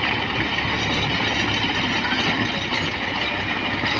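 Sonalika 50 hp tractor's diesel engine running steadily under load while it pulls a tillage implement through dry soil.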